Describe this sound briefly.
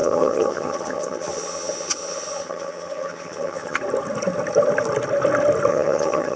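Scuba regulator breathing heard underwater.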